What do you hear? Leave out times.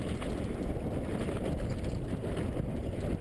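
Wind buffeting the microphone of a helmet-mounted camera on a mountain bike riding down a dirt trail: a steady, loud low rush mixed with tyre noise on the dirt. Occasional small clicks and knocks come from the bike.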